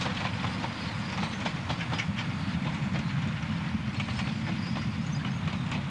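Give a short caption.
Narrow-gauge steam train running past: a steady low rumble with many irregular clicks and clatter.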